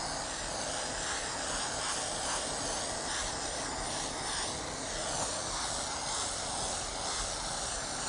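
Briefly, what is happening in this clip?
Aerosol can of spray fixative hissing in one long, steady spray as it is swept over a pastel painting to fix the pastel.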